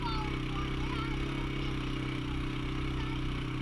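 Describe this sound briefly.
Small engine of the towing vehicle running steadily while pulling the chair along a dirt trail, with short high squeaks scattered over it.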